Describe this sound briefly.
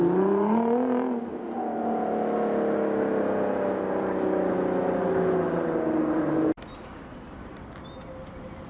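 A car engine accelerating hard.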